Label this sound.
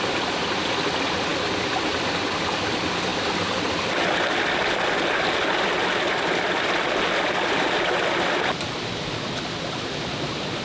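stream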